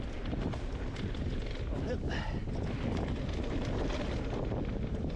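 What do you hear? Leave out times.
Wind buffeting the microphone of a mountain bike riding fast down a dirt singletrack. Under it are the rumble of the tyres and a steady scatter of rattling clicks from the bike over the bumps.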